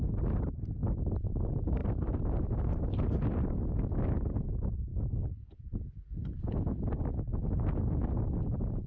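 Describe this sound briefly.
Wind buffeting the camera's microphone in gusts.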